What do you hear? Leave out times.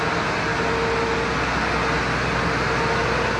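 A machine running steadily, with a constant hum over an even mechanical noise.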